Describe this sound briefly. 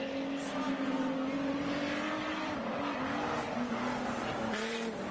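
Several speedway stockcar engines running hard around a dirt track, their notes overlapping and wavering up and down in pitch as the cars accelerate and lift off.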